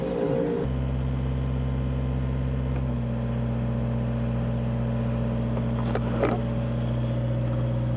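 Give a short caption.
Sailboat's engine running steadily while motoring.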